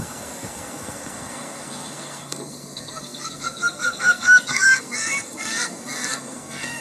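Laughing gull giving its long call. About two and a half seconds in comes a run of short, quickening notes that grow louder, then a few longer drawn-out notes that fall away, ending about six and a half seconds in.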